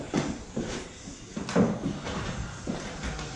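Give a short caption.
Drywall finishing box on an extension handle knocking and scraping against the drywall as joint compound is run onto the wall.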